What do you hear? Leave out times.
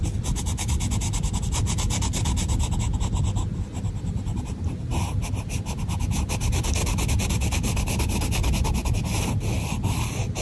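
Coloured pencil shading on paper: faint, rapid scratchy strokes going on throughout.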